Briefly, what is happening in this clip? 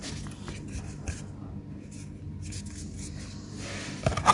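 A small cardboard box being handled and turned over in the hands.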